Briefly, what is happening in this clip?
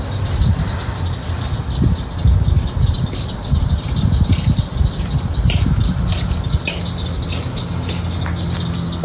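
Night insects trilling steadily in high-pitched bands.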